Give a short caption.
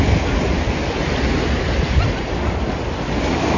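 Sea waves washing onto the beach.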